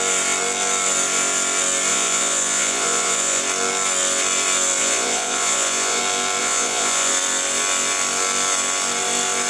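Low-wattage (80–100 W) mini table saw running steadily while its blade cuts through a 2 mm acrylic sheet: a steady motor whine whose pitch wavers slightly, over a high cutting hiss. The motor holds up well in the 2 mm acrylic.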